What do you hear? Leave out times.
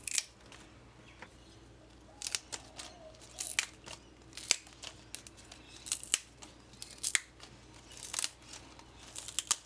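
Water spinach (kangkung) stems being broken into short lengths by hand over a stainless steel colander.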